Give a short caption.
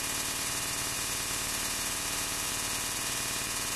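Steady, loud static hiss, strongest in the high end, with faint fixed tones under it and no change or breaks at all.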